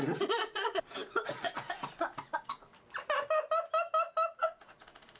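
Two people laughing together, a man and a woman, ending in a quick run of short, even 'ha-ha' pulses.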